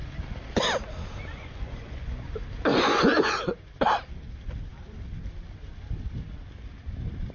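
A person coughing close to the microphone: one short cough about half a second in, then a longer run of coughing about two and a half seconds in and one more short cough just after.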